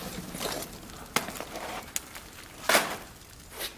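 A few short knocks and scrapes, the loudest about three seconds in, as flatbread is handled at a wood-fired clay oven.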